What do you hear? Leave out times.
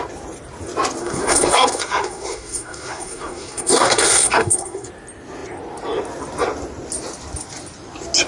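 A Doberman's faint, short sounds in a few scattered bursts.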